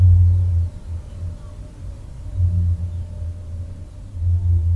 heinerscheid, wind mill
At a wind mill tower of an older wind energy plant. The low sound of a regular mechanic move plus some metallic accents.
Heinerscheid, Windmühle
Bei einer Windmühle von einem älteren Windenergiepark. Das tiefe Geräusch von der regelmäßigen mechanischen Bewegung sowie einige metallene Akzente.
Heinerscheid, éolienne
Le mât d’une éolienne dans une ancienne ferme éolienne. Le bruit bas d’un mécanisme régulier plus quelques bruits métalliques.
Project - Klangraum Our - topographic field recordings, sound objects and social ambiences